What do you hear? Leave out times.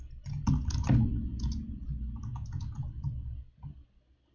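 Typing on a computer keyboard.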